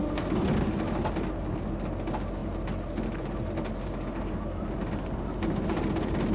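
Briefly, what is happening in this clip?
Otokar Navigo T midibus engine idling while the bus stands still: a steady low drone with a rumble beneath it and a few short knocks.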